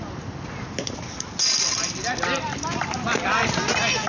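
A baseball striking the chain-link backstop: a sharp knock about a second in, then a loud, brief metallic rattle of the fence, followed by spectators' voices.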